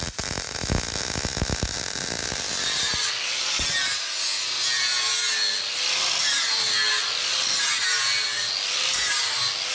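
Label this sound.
angle grinder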